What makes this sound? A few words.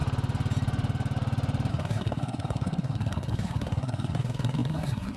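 ATV engine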